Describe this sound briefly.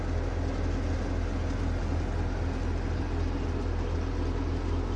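Fiat 480 diesel tractor driving a pearl millet thresher, both running steadily: a loud, even machine drone with a strong low hum.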